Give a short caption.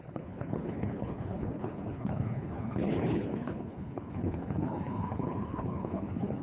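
Many fireworks and firecrackers going off at once: a continuous crackle of sharp pops and bangs.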